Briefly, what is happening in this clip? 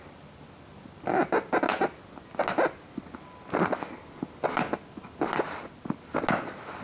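Upholstery staples being prised out of a dirt bike seat's plastic base with a flat-bladed tool, each staple popping free with a sharp click or snap.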